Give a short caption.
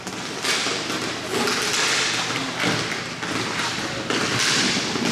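Hockey play.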